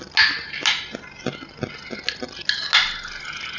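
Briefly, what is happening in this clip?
Metal spoon clinking and scraping against a ceramic pot while cutting through set steamed egg custard: a few sharp clinks.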